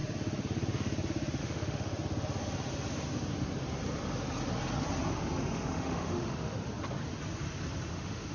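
A motor engine running steadily, with a low, evenly pulsing rumble.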